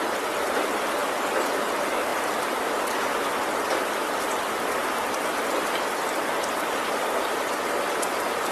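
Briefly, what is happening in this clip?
Steady rain: an even hiss with scattered faint drop ticks, running unchanged.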